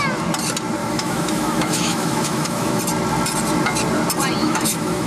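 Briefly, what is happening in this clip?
A large batch of pork fried rice being stir-fried in a wok: a metal utensil scrapes and knocks against the pan in many short, quick strokes over steady sizzling.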